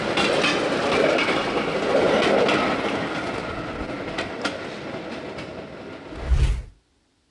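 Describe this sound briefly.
A steam train approaching and passing close by.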